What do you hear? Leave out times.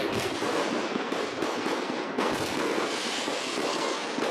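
Fireworks display.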